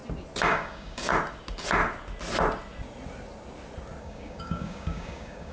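A kitchen knife cutting down onto a wooden cutting board, slicing a plum: four sharp cuts about two-thirds of a second apart, followed by a few faint light clicks near the end.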